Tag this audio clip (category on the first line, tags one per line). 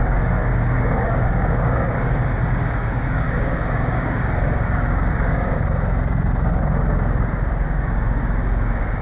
Soundscapes > Nature
alice-holt-forest
artistic-intervention
data-to-sound
field-recording
modified-soundscape
natural-soundscape
nature
phenological-recording
soundscape